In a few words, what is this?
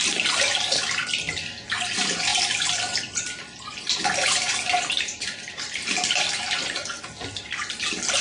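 water splashing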